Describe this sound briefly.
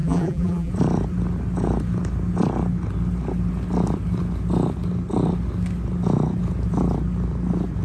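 Domestic cat purring steadily close up, the purr pulsing in and out with its breathing while it kneads a fleece blanket.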